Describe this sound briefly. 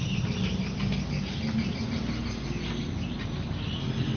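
Outdoor ambience dominated by a steady high-pitched insect drone, over a low hum, with a few short clicks.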